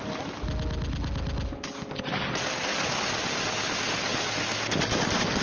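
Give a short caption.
Long bursts of rapid automatic gunfire from a film battle scene, broken by a few short pauses.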